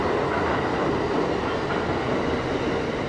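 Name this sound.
passenger train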